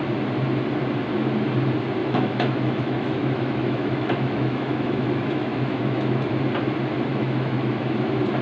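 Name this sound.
fan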